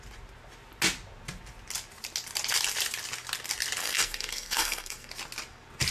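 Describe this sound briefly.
Plastic wrapper of a Panini Contenders basketball card pack being torn open and crinkled by hand.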